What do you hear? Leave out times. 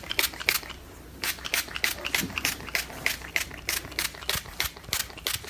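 Aussie leave-in conditioner spray bottle spritzing onto locs while fingers rub through the hair.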